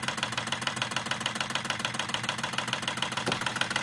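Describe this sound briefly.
Homemade Ross yoke alpha Stirling engine running, its mechanism making a rapid, even knocking.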